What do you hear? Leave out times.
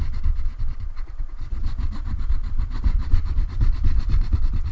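Wax crayon rubbing back and forth on paper in quick strokes as an area of a drawing is coloured in.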